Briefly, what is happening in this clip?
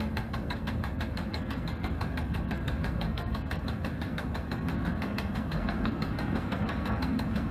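Steady running noise inside the cab of an ET22 electric locomotive on the move: a loud low rumble with a fast, even rattle throughout.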